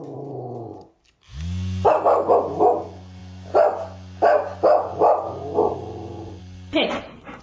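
A dog barking at a spinning handheld mini fan: about ten short barks in two quick runs, over the fan motor's steady low hum.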